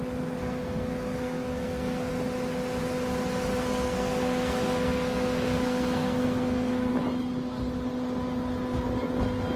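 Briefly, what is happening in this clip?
Small locomotive pulling open passenger carriages along the rail line: a steady engine hum that holds one pitch, over the rumble and rattle of wheels on the track.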